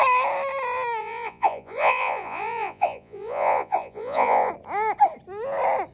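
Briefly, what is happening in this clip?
Young baby crying in a string of wails that rise and fall in pitch.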